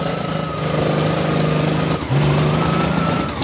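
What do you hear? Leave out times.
Mega mud truck engines revving hard during a tug of war.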